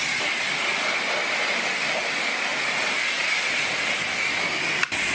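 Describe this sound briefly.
Self-serve car wash pressure wand blasting a high-pressure jet of water onto a pit bike and into a truck's wheel well.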